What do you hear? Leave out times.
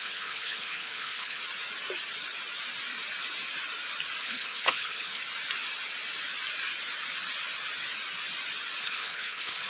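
Wood fire burning in a stove.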